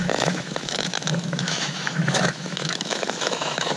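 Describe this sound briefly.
Ice skate blades scraping and gliding on clear pond ice, a continuous run of irregular scratches and crackles that swell and fade with each stroke.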